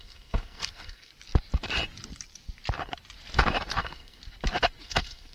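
Footsteps picking their way over wet, rocky mudflat: uneven steps and scuffs at irregular intervals.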